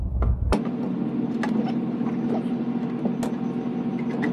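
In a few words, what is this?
hand tools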